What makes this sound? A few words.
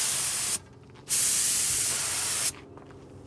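spray gun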